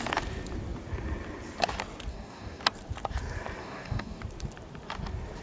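Footsteps and a walking stick on a dry, leaf-strewn dirt trail: soft crunching with scattered sharp clicks at irregular intervals.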